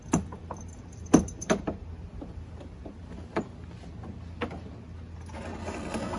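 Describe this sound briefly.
Rope and rigging hardware being handled on a canoe's leeboard rig: scattered clicks and several sharp knocks.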